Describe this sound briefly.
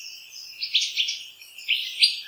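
A chorus of rainforest birds chirping and whistling, many short high calls overlapping in quick succession without a break.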